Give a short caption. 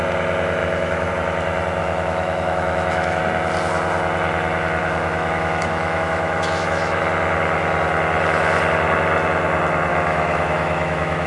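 Paramotor engine running steadily at a constant pitch: an even engine drone.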